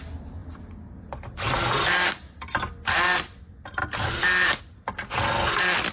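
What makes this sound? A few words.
cordless drill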